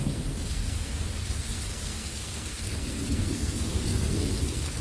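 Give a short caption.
Heavy tropical rain with near-continuous rolling thunder.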